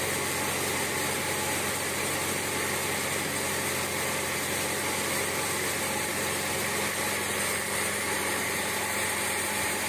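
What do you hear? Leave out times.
Vertical band sawmill running steadily, its blade sawing along a teak beam on the carriage.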